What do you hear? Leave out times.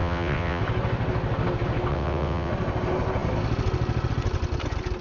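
A motor running steadily, with a rapid low pulsing under a steady hum.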